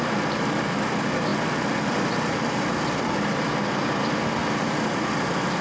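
Steady background rumble of road traffic, even and unbroken, with no single event standing out.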